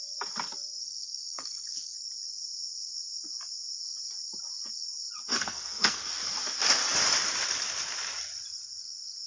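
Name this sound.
insects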